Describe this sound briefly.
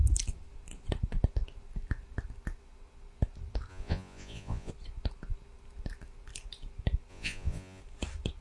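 Inaudible ASMR whispering, breathy and unintelligible, right against a condenser microphone. Frequent sharp wet mouth clicks run throughout.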